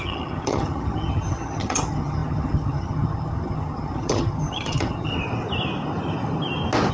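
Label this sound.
ladder rack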